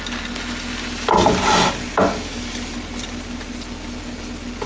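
A slotted spatula scraping and tapping as stir-fry is served from a skillet onto a plate: a short scrape about one and a half seconds in, then a single sharp tap. The rest is faint room hum.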